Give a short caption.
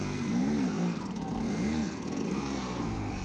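An engine revving up and down over and over.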